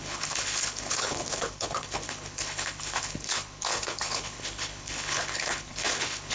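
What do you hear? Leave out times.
Plastic bubble wrap crinkling in irregular bursts as it is pulled and cut open from around a packed object, with a few sharper crackles.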